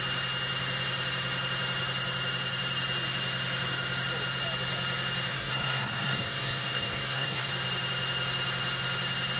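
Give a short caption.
Rolls-Royce Tyne turboprop engines of a Vickers Vanguard airliner running steadily on the ground. There is a high, steady turbine whine over a low drone, and it holds constant throughout.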